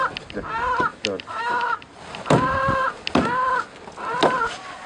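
Chickens squawking and clucking in a string of short calls, several a second. Three sharp knocks sound about halfway through and are the loudest sounds.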